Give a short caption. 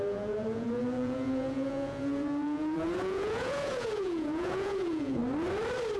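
A Kawasaki Ninja inline-four sport bike engine, breathing through an Akrapovic full-system exhaust, is revved by hand while the bike stands still.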